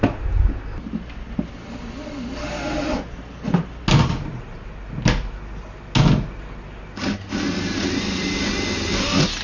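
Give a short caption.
Desk hardware and laminated board panels being handled: a run of sharp clicks and knocks.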